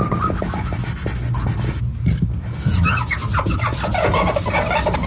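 600-grit sandpaper on a hand sanding block being rubbed back and forth over a wet painted pickup-bed panel, flattening a paint run. Quick rasping strokes, with a short pause about two seconds in.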